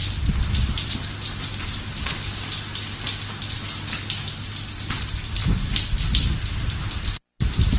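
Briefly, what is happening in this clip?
Rain pattering steadily as many fine ticks over a low steady hum.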